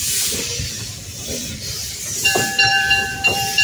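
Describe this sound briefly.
Narrow-gauge steam train rolling past: the 1937 Porter 0-4-0T locomotive hissing steam.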